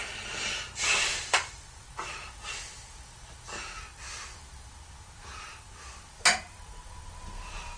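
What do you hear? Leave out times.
Handling of a plastic Blu-ray case: a run of short rustles and clicks.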